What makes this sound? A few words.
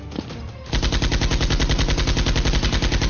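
gunfire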